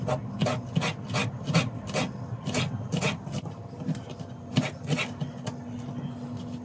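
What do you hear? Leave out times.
Kitchen knife slicing a red bell pepper into strips on a plastic cutting board.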